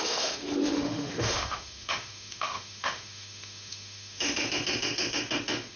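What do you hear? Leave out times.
Chopped garlic sizzling in hot oil in a non-stick frying pan, stirred with a metal spoon.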